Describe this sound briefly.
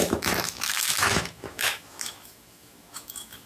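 Knife cutting through the crisp crust of a baked rosemary focaccia on a wooden board: a run of crunchy sawing strokes.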